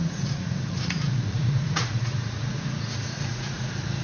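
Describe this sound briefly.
A steady low mechanical hum runs throughout.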